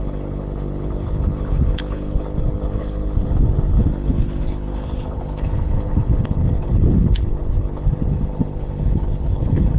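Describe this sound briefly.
An engine on the boat running steadily at an even speed, with wind gusting on the microphone and a few sharp clicks.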